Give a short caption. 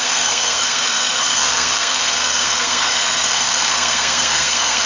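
An electric sander running at a steady speed: an even whirring hum with a few constant high tones, never changing in level or pitch.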